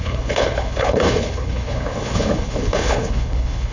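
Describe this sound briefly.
Two small handbags, a Telfar small shopping bag and a Brandon Blackwood mini tote, being handled as they are lifted off the shoulders: straps and bag bodies rustle and bump. There are a few sharper knocks and taps.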